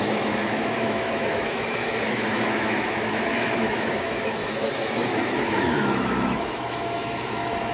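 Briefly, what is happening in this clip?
Bagless upright vacuum cleaner running steadily over carpet.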